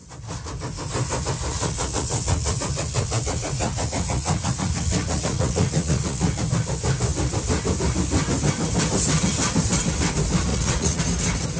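Steam-hauled heritage train running along the line, heard from aboard the carriages: a steady low rumble and hiss with a fast, even beat, fading in over the first second.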